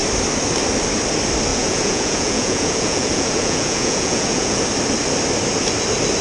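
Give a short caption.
Waterfall and stream water rushing with a steady, unbroken noise.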